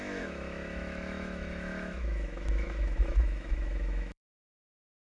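Dirt bike engine with a dip and rise in pitch near the start, then running steadily. From about two seconds in it is joined by a loud low rumble and clattering, and the sound cuts off abruptly about a second before the end.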